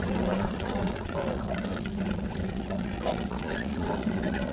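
A colony of double-crested cormorants calling from the trees, many calls overlapping, sounding like dinosaurs. A steady low hum runs underneath.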